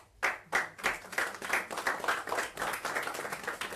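Audience applauding, breaking out all at once after a poem reading, many hands clapping quickly and unevenly.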